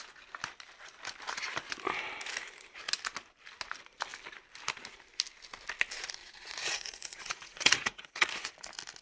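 A mailing envelope crinkling and crackling as hands handle it and tear at it to get it open, with a few louder bursts near the end.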